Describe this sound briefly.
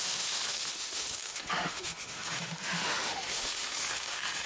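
Crinkly rustling and scraping as hands handle the layered salted fish in a plastic barrel.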